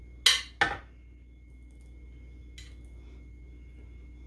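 A hand scooping cooked ground beef out of a ceramic bowl and dropping it into a pan: two short scrapes close together just before half a second in and a fainter one later, over a low steady hum.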